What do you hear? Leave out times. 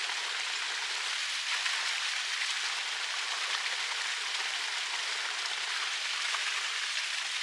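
Spring water pouring from a stone spout and splashing onto wet rocks below, a steady rush of falling water.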